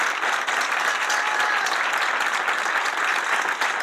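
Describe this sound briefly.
Crowd applauding, a steady dense clatter of many hands clapping.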